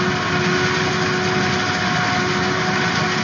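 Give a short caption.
Diesel engines of heavy harvest machinery running steadily.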